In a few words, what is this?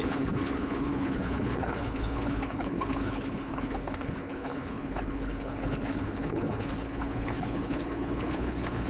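car engine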